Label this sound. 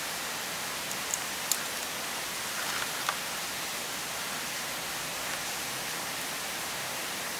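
hiss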